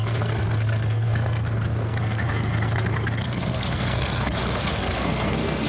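Tracked armoured vehicles driving over desert dirt close by: a tank and then a BMP-1 infantry fighting vehicle, their diesel engines running loud. A steady low drone fades out about four seconds in.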